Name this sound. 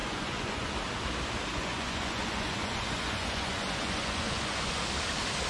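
waterfall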